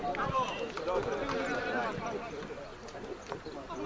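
Voices calling and talking across an outdoor football pitch during play, with a few short sharp knocks about half a second in and near the end.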